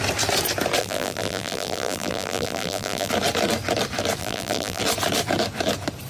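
A hand whisk stick spun back and forth between the palms in a plastic jug of aloe vera juice, frothing the drink: a fast, even clatter that stops about five and a half seconds in.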